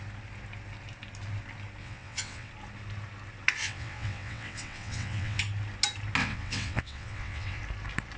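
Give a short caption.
A ladle stirring braised ribs and vegetables in a metal wok, with irregular clinks and scrapes against the pan, over the sizzle of the food and a steady low hum.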